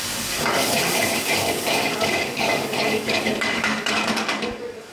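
A steel ladle knocking and scraping against a metal wok in quick, irregular strokes as a spiced onion masala is stirred, over a sizzle. The stirring stops near the end.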